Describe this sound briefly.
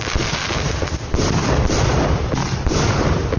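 Iskra Green Goblin compound firework cake (25 and 30 mm calibre) firing a long run of shots: launch thumps and loud bursting bangs one after another.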